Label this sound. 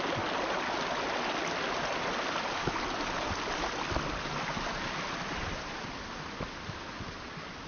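stream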